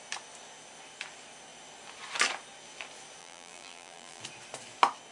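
Hands working over a wooden cutting board: a few light taps and knocks, a short rubbing scrape about halfway through, and a sharper knock near the end.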